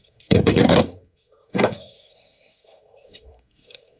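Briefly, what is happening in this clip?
Handling noises close to the microphone: scattered sharp clicks and knocks.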